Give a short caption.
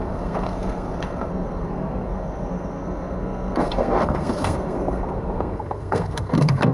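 Things being handled inside a small refrigerator: a glass bottle and a plastic bag knocking against wire shelves and the door.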